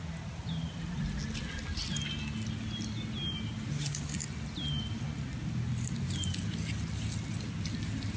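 Outdoor ambience: a steady low rumble under short high chirps that repeat about once a second, with scattered light clicks.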